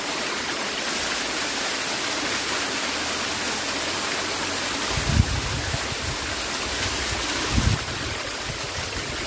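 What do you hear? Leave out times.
A small waterfall pouring onto rock, a steady, even rush of water.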